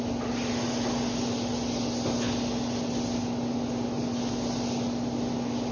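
Steady low hum, with a faint high hiss that comes and goes several times.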